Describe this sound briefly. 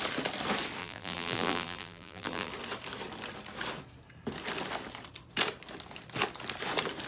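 Plastic packaging crinkling and rustling as hands pull open a plastic-wrapped, taped parcel, in irregular bursts of crackles.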